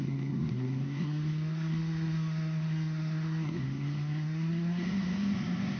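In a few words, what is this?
race car engine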